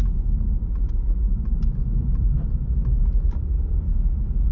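Car driving on a snowy road: steady low road and engine rumble, with irregular sharp clicks and rattles over it.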